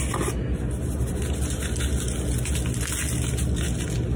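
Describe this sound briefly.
Plastic spice shakers being handled and shaken over raw chicken: a few faint clicks and taps over a low steady hum.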